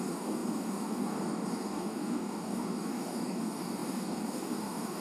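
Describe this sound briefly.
Pyrotechnic white-smoke charge burning with a steady rushing noise.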